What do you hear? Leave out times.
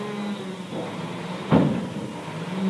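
McNeilus refuse truck's engine running and revving up to drive the hydraulic lift arm as it raises a recycling container.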